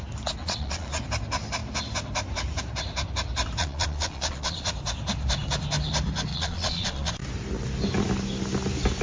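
Miniature Schnauzer puppy panting quickly and evenly, about four to five breaths a second, stopping about three-quarters of the way through.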